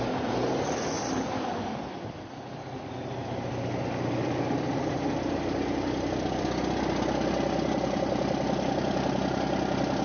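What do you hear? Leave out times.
Cummins ISM inline-six diesel engine running, heard close up in the open engine bay.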